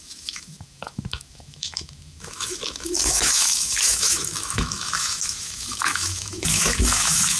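Close-miked ASMR food sounds: chopsticks lifting and working buckwheat noodles through thick red chili sauce in a metal bowl, making sticky, wet noise with sharp clicks. Quiet with a few clicks at first, much louder and busier from about two and a half seconds in.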